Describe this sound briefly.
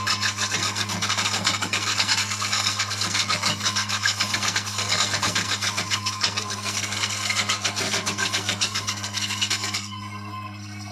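Wood being worked on a powered lathe: a steady motor hum under a dense rasping of a tool against the spinning wood.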